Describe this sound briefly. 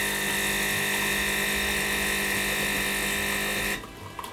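Automatic espresso machine's pump buzzing steadily while a shot of coffee pours from the spouts.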